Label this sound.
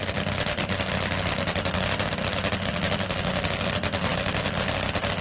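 drag motorcycle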